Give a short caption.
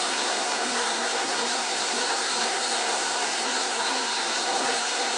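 Household blender running continuously, whirring through a thick mix of cooking oil and liquid laundry detergent for homemade bar soap.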